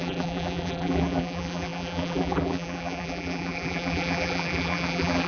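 Steady road and engine noise of a car crossing a bridge, heard from inside the cabin.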